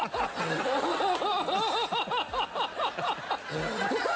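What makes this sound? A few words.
laughter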